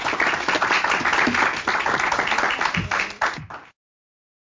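Applause: a group clapping their hands, many quick irregular claps, cutting off abruptly about four seconds in.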